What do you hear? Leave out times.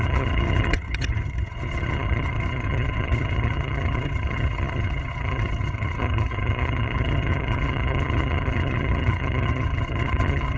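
2022 Husqvarna TE300i's two-stroke engine running at a fairly steady throttle while riding, with heavy wind buffeting on the bike-mounted microphone.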